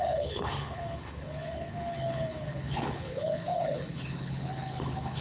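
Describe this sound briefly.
Doves cooing.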